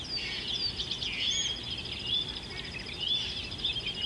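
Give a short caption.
Many small wild birds chirping and whistling over one another.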